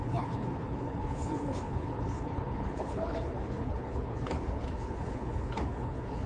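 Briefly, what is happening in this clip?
Running noise inside a moving AREX Express train: a steady low rumble with a thin steady hum above it and scattered small clicks and knocks.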